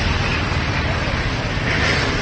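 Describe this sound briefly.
Mercury outboard motor running steadily at idle, a constant low hum under a wash of outdoor noise.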